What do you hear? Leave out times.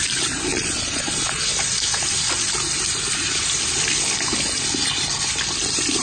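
Salon shampoo-bowl hand shower spraying water through wet hair, the water splashing into the basin as the hair is rinsed.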